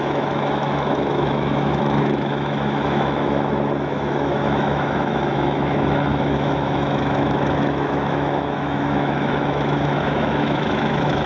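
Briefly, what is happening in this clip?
Eurocopter BK 117 helicopter's twin turbines and rotors running loud and steady, with a constant turbine whine over the rotor noise, as it lifts off from the pad into a hover.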